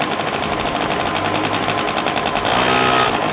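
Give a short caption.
Small motor scooter engine running with a fast, even buzz.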